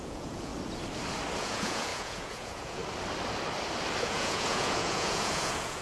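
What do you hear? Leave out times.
Ocean surf: waves breaking and washing in.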